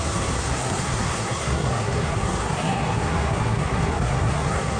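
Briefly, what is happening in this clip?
A machine running steadily: a low engine-like hum under a continuous hiss. Short high-pitched tones come and go a few times.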